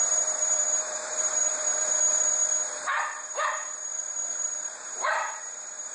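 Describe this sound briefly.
Border terrier barking at a running Dyson vacuum cleaner.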